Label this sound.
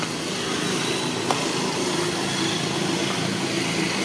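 ambient hum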